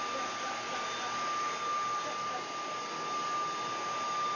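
Leaf blower running flat out: a loud, steady rush of air with a high whine.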